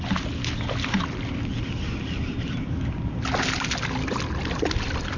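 A hooked largemouth bass thrashing and splashing at the surface beside the kayak, a brief burst of splashing about three and a half seconds in, while the angler reels it in. A few clicks and knocks from the baitcasting reel and rod handling come at the start, with one more just after the splash.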